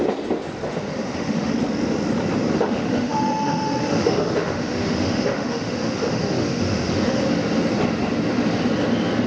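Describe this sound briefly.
KiHa 40 diesel railcar under way, heard from the driver's cab: a steady running rumble of engine and wheels on the rails, with clicking over rail joints and a few brief high tones.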